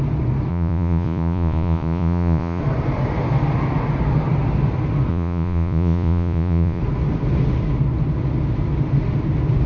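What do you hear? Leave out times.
Steady engine and tyre rumble heard inside the cabin of a car cruising on an open road.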